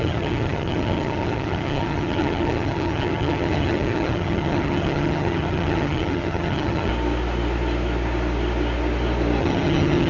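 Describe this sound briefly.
Steady fan hum over a low, constant electrical drone, with a faint steady high whine.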